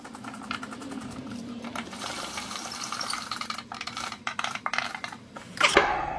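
Hand screwdriver driving screws into the jig's MDF parts: a run of quick clicks and scraping. About five and a half seconds in, the melamine panels are lifted and shifted, the loudest part.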